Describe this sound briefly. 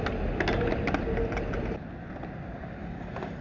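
Skateboard wheels rolling on concrete, with sharp clacks here and there of boards popping and landing.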